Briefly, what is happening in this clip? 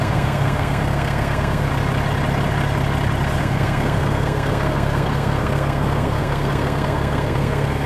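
DAF XF 95.430 truck's diesel engine idling steadily.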